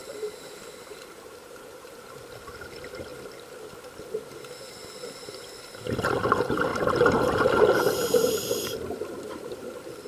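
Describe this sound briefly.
Scuba diver breathing through a regulator underwater.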